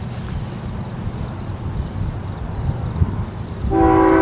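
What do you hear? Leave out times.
Approaching GE ES44DC diesel locomotive with a low, steady rumble.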